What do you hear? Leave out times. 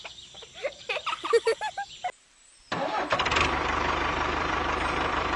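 A tractor engine running steadily. It cuts out abruptly a few times.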